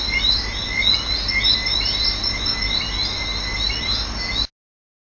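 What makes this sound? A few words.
animal chorus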